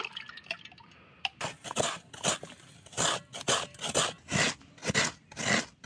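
Coconut flesh being grated by hand, a coconut half drawn against the toothed blade of a coconut scraper in short rasping strokes, about two a second. Just before the strokes begin, a trickle of coconut water runs briefly into a metal wok.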